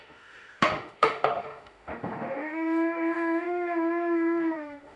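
A toddler's voice held as one long, steady 'ooo' note into a wrapping-paper tube at his mouth, lasting about three seconds. A few sharp knocks come about a second in.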